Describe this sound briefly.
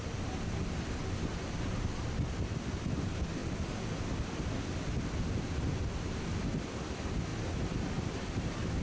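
Steady rush of wind and road noise inside a moving bus, with wind buffeting the microphone and a deep rumble underneath.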